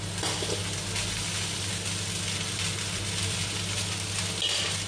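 Sambal paste frying in a hot wok, a steady sizzle as cooked rice is poured in on top of it. A short knock sounds just after the start and a sharper metallic clatter near the end.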